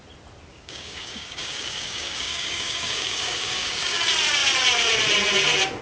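Cordless drill driving a screw: the motor starts about half a second in, runs for about five seconds with its pitch slowly falling as it comes under load, then stops suddenly.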